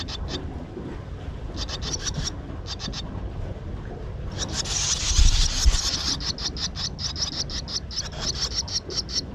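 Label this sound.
swallow chicks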